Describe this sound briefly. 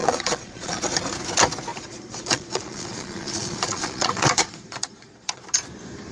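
Hand work on a steering column: scattered sharp clicks and knocks as cover and bracket parts are handled and fitted.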